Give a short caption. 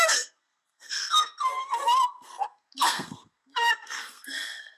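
A person making a string of short wordless mouth and voice sounds.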